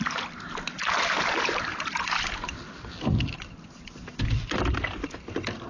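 Water lapping against a small fishing boat's hull, with scattered light clicks and a couple of dull knocks, the first about halfway through.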